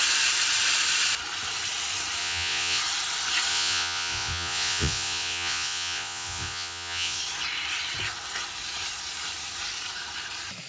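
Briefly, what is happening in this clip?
Marinated chicken pieces sizzling as they fry in a small electric pot, stirred with a silicone spatula.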